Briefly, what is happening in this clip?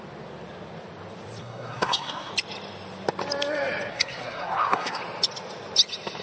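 Tennis rallies: sharp pops of racquet strikes and ball bounces at irregular intervals.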